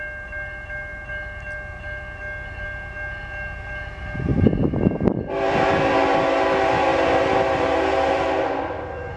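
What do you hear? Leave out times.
Air horn of an approaching CN ET44AC diesel-electric freight locomotive sounding a chord.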